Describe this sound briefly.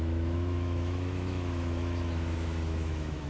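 Can-Am Maverick X3 X RC Turbo RR's turbocharged three-cylinder engine pulling the side-by-side along a snowy trail.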